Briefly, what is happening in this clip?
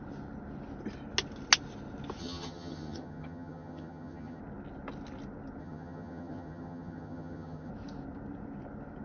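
Steady hum of a car running, heard from inside the cabin, with a few sharp clicks.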